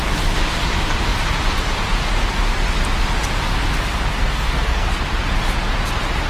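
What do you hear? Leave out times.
Steady noise of road traffic on a busy city street, cars running past with a constant low rumble.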